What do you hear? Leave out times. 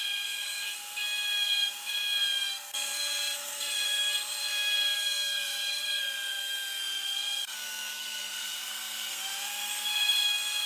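Electric plunge router running at speed, its spinning bit cutting a shallow pocket into a block of pale wood. The motor makes a steady high whine that sags a little in pitch as the bit takes load, over the rasp of the cut.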